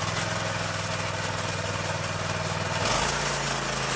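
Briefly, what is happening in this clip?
Craftsman Z6400 zero-turn mower engine running steadily just after starting.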